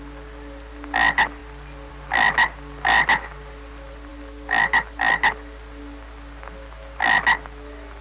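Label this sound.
frog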